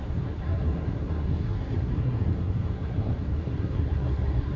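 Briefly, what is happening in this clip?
Road noise heard from inside a moving car on a wet street.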